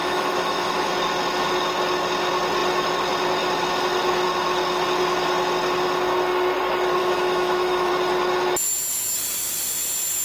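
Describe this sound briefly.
Milling machine running.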